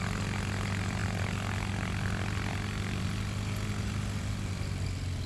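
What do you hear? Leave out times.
Single-engine ultralight aircraft's engine and propeller running on a grass strip.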